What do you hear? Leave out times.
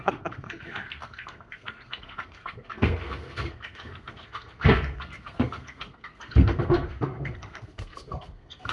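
French bulldog lapping water from a raised bowl in rapid, irregular strokes, a few of them louder.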